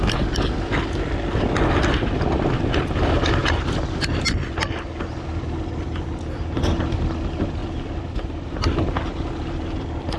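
A small fishing boat's motor running steadily, with a low rumble and a faint steady hum. Frequent sharp knocks and clicks run over it.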